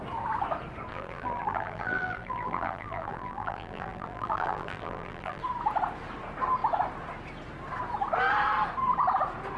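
Native chicken clucking and squawking in short calls, with a louder, longer squawk about eight and a half seconds in.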